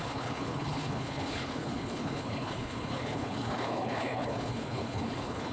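Brief clatter of a metal wok being handled over a gas stove, peaking in a sharp clank about three and a half seconds in, against low steady background noise.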